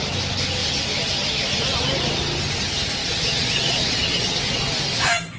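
A large flock of cucak keling birds chattering all at once in a dense, continuous din. The chorus cuts off suddenly near the end with a quick downward glide.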